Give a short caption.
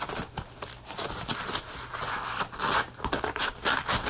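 Scissors cutting and prying into a cardboard box wrapped in thick layers of packing tape.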